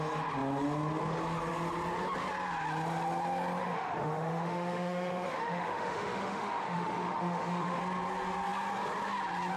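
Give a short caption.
A car drifting in circles with its tyres squealing without a break.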